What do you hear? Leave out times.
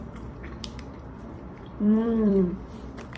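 A person chewing a soft, chewy candy rope, with small wet mouth clicks throughout.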